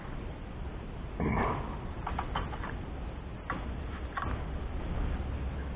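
A hooked largemouth bass splashing at the water's surface beside a kayak as it is landed: two short splashy bursts, about one and a half seconds in and near the end, with a few soft clicks between.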